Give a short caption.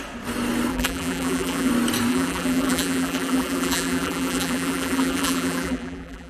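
Keestar 1510-L14 heavy-duty FIBC big bag sewing machine (belt-driven, not direct-drive) stitching at speed in several runs.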